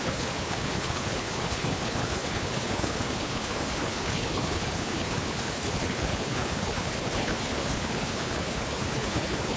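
Loud, steady hiss like static, spread evenly from low to high pitch, with no distinct events in it: noise in the recording itself, drowning out any speech.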